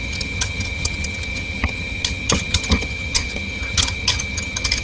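Computer keyboard being typed on: scattered, irregular key clicks, a few at a time with short pauses between.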